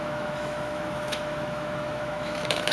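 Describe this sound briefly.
Carving knife slicing shavings off a block of wood in a series of short, crisp cuts and scrapes, spaced unevenly, over a steady background hum.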